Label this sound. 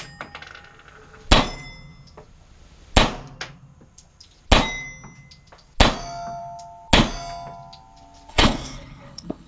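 pistol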